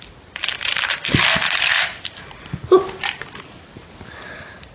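Plastic candy wrapper crinkling and tearing as it is opened, loudest in the first two seconds, with a few lighter rustles after.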